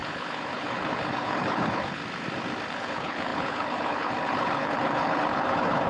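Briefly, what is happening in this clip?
Heavy diesel truck engines running.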